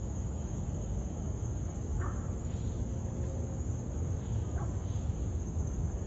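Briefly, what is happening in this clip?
Steady high-pitched insect chorus.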